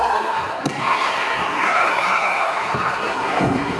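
Wrestling crowd shouting and cheering, many voices overlapping, with one loud single shout at the start. A single thud comes about three seconds in.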